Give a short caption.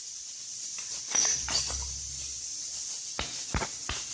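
Eggs being cracked against a stainless steel bowl.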